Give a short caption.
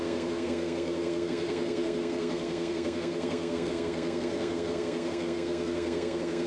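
Naturally aspirated racing V8 of a single-seater formula car idling steadily in the pit box while being warmed up, with an even, unchanging engine note and no blips of the throttle.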